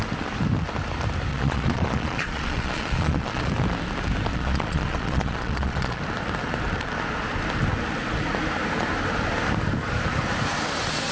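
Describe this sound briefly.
Light rain on a wet city street.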